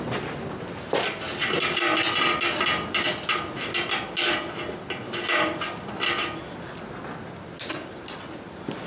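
Metal clinks and clanks from the steel auger assembly and side housing of a Honda HSS1332 snowblower being handled by gloved hands. Several knocks ring briefly, and a couple of lighter clicks come near the end.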